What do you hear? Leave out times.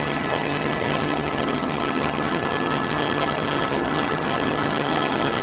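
Helicopter in flight, heard from inside the cabin: a steady engine and rotor drone with faint, steady high whining tones.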